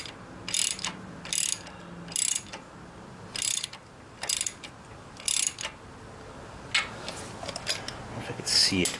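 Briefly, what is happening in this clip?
Socket wrench with a 22 mm deep-well socket ratcheting as it runs the new oil pressure check valve adapter into a Harley-Davidson Sportster 1200 engine before torquing.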